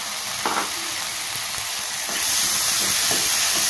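Chopped tomato sizzling in a hot pan of tempering, a steady hiss that swells louder about two and a half seconds in.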